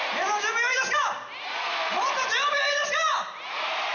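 Concert audience screaming and cheering, many high-pitched shrieks overlapping and swelling in two waves.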